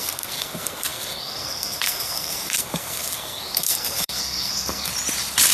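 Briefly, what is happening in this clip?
Footsteps and handling in dry bamboo leaf litter.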